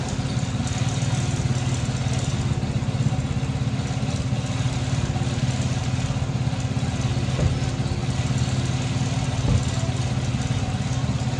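Motorcycle engine idling steadily with an even hum, and two short knocks about seven and a half and nine and a half seconds in.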